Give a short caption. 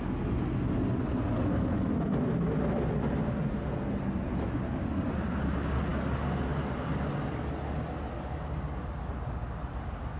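Heavy snow plow trucks driving past in convoy: diesel engines running and plow blades pushing along the snow-covered road.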